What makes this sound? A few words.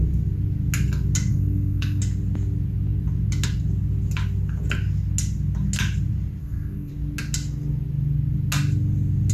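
hand tools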